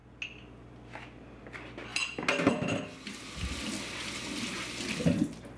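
Dishes and utensils clink and knock a few times, then a kitchen tap runs for about two seconds.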